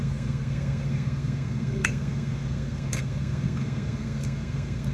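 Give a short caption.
A steady low hum, with faint clicks and smacks from a mouthful of cornstarch being chewed.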